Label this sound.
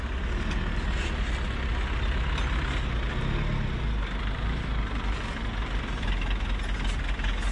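truck engine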